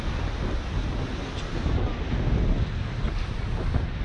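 Surf washing and breaking against shoreline rocks, with wind rumbling on the microphone.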